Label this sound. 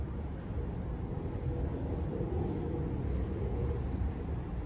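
background rumble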